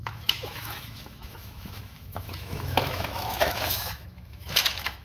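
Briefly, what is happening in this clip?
Handling and movement noises: scattered knocks, clicks and rustling as a cordless work light is picked up and carried while someone shifts about on cardboard laid on the floor.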